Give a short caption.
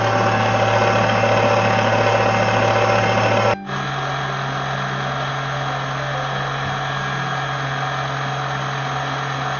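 Kyowa KW4510 stand mixer's motor running steadily at medium speed, beating a thick batter with the flat beater.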